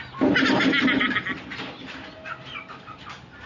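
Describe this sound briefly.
Chickens clucking and squawking.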